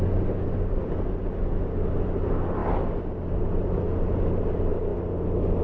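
Steady wind and road rush of a 2019 Honda Gold Wing Tour DCT at cruising speed, with the low, even hum of its flat-six engine underneath.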